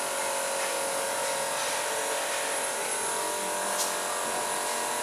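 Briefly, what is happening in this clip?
A steady electric machine hum with several constant tones, unchanging throughout.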